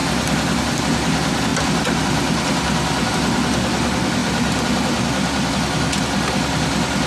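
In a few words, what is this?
machine hum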